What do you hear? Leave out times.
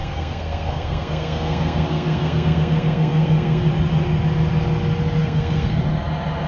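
Skid-steer loader engine running steadily under load while clearing snow.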